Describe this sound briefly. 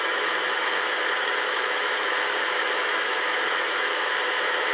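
Harbor Freight angle grinder with an abrasive disc: a short burst that rises and falls in pitch.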